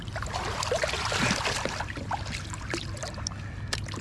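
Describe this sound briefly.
Water sloshing and dripping close beside a kayak.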